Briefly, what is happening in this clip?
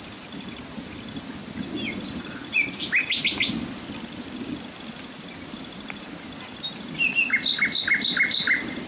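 A songbird singing a few short phrases of fast repeated notes.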